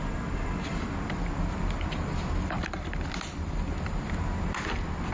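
Sharp clicks and knocks of parts being handled and fitted back onto a Makita miter saw's blade spindle and gear housing, about three loud ones with smaller ticks between, over a steady low hum.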